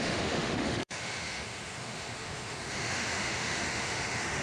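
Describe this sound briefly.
Floodwater torrent rushing through a street, a loud steady rush of water.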